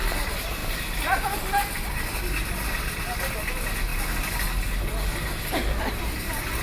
Fu Jia St., Shanghai - in the old streets
Walking in the old streets and the voice of the market, Walking through the streets in traditional markets, Binaural recording, Zoom H6+ Soundman OKM II